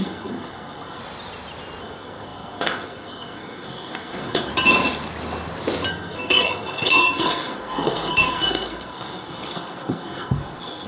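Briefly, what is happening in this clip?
Kitchenware clinking: metal utensils tapping on dishes or pans in scattered, irregular light clinks with short ringing.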